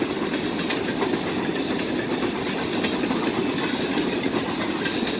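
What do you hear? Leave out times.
Freight train of covered hopper cars rolling past at speed: a steady, continuous noise of steel wheels on the rails.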